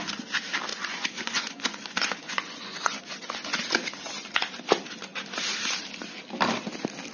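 Cardboard phone box and its inner tray being handled and pulled apart: rustling and scraping of card with many small clicks and taps.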